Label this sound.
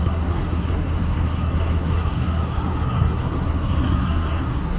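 engine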